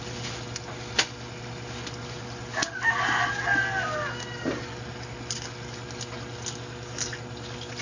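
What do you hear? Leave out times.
Kitchen knife tapping and clicking against a cutting board as mushrooms are sliced and garlic is handled.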